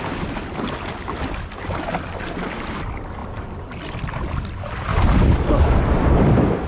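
Water splashing in shallow surf around a wading person and a snook held in the water, with wind buffeting the microphone; louder for a second or two near the end.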